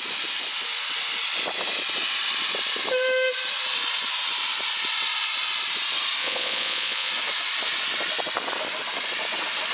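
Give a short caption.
Narrow-gauge steam locomotives working a double-headed train, the 1877 De Winton vertical-boiler 'coffee-pot' Chaloner among them, with a steady loud steam hiss.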